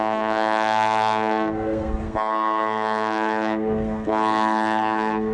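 Horn of the Great Lakes freighter MV Stewart J. Cort sounding a salute: one long blast, then two more blasts after brief breaks, cutting off suddenly near the end.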